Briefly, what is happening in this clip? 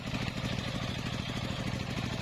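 Engine-driven circular saw bench running steadily: a low engine hum with the hiss of the large disc blade as it rips lengthwise through a waru (sea hibiscus) log.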